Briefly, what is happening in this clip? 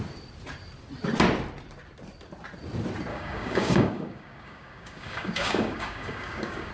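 Cardboard boxes of sweet corn being set down and stacked on a wooden trailer bed.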